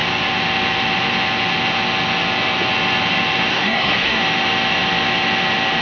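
Lissajous laser curve maker running, giving off a steady mechanical whine of several fixed tones over a hum.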